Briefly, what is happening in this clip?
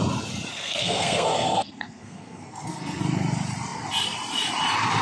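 Highway traffic passing close by, trucks among it: tyre and engine noise swells up and dies away as vehicles go past.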